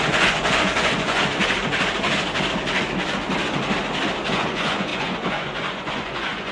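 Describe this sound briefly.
South Australian Railways 500-class 4-8-4 steam locomotive and its train running past, a rapid steady beat of exhaust and wheels over the rails that slowly gets quieter.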